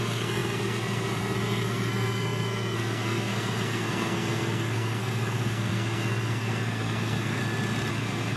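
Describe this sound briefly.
Dresser 850 motor grader's diesel engine running steadily as the grader pushes clay with its blade.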